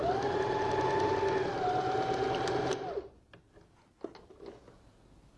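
Electric sewing machine stitching a seam: the motor speeds up as it starts, runs steadily, then winds down and stops about three seconds in. A few light clicks of handling follow.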